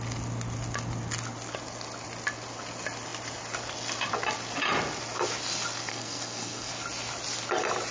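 Diced onion, celery and bacon sizzling in a frying pan while a wooden spatula stirs them, scraping and tapping against the pan with many small clicks. Two louder scrapes stand out, about four and a half and seven and a half seconds in.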